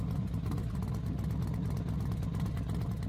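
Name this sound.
motorcycle engine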